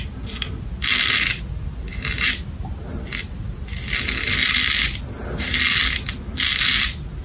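Economy Supply 800 straight razor shaving a lathered cheek: a series of faint, crisp scraping strokes as the blade cuts through the stubble, about seven strokes, some brief and some lasting close to a second.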